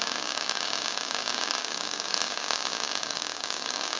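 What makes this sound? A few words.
MIG welder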